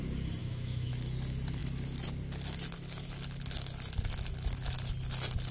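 Small clear plastic packet being torn open and crinkled by hand: a dense run of crackles and rustles, thickest from about a second in.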